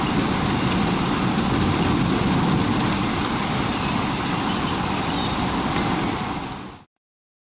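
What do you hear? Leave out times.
Steady rain with a low rumble underneath.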